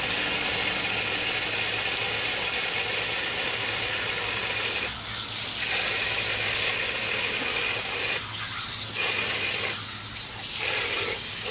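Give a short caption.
Garden hose jetting water into a plastic kiddie pool.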